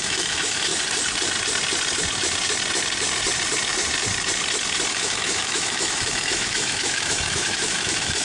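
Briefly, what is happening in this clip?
Compressed-air-foam backpack sprayer discharging pepper-spray foam through its nozzle: a steady hissing rush with a fast, even pulsing, as the tank is run until empty.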